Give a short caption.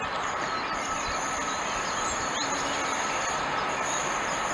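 A train hauled by a pair of DSB MZ diesel locomotives approaches from the distance, a faint rumble that grows slowly louder.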